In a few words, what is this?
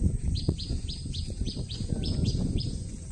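bird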